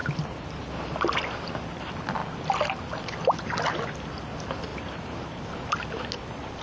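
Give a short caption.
Kayak paddle strokes in calm lake water: the blades dip and drip, making soft, irregular splashes.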